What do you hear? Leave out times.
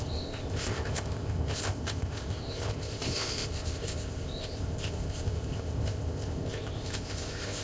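Rustling paper and light clicks as gloved hands separate raw beef patties from their paper sheets in a plastic tray, over a steady low kitchen machine hum, with a few short high squeaks.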